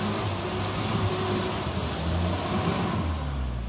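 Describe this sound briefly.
Off-road 4x4's engine revving as it crawls down a deep muddy rut, getting louder as it comes closer, its pitch rising and falling.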